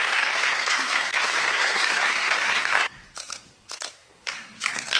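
Audience applauding. It stops abruptly about three seconds in, leaving only a few scattered claps, and the applause starts up again near the end.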